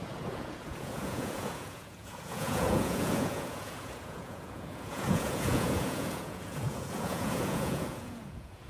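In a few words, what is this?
lake waves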